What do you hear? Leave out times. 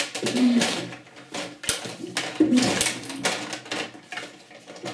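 Table hockey in play: rapid clicking and knocking of the plastic player figures, metal rods and puck against sticks and boards, with short whirs from the robot's motors driving the rods.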